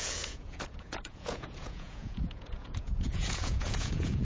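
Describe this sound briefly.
Irregular knocks, scuffs and rustling of a person climbing up onto a garden wall.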